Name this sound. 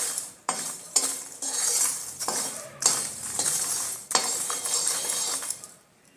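stirring spoon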